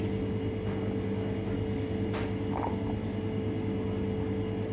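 A steady low mechanical hum holds an even pitch throughout, with a faint click a little before the middle.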